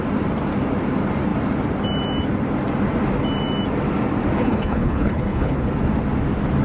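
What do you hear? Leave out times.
Loud, steady city-bus and street traffic noise at a bus stop.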